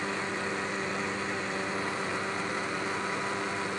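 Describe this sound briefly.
Electric blender running steadily, blending a thick mix of milk, condensed milk and nut powders; a loud, even motor hum and whine with the liquid churning in the jar.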